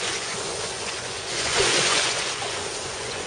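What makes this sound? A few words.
waves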